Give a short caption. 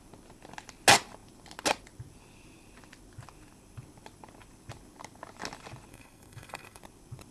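Plastic packaging of a USB cable being opened and handled.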